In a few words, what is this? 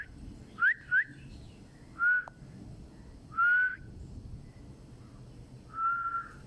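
whistling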